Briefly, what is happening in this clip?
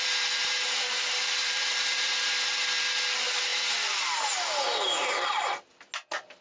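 Portable table saw running and cutting walnut boards, including crosscuts on a sled: a steady motor whine under the blade's cutting noise.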